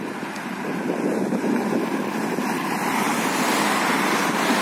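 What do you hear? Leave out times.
Road traffic noise of cars driving past on a city street.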